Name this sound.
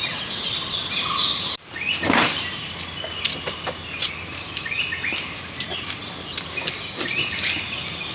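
bird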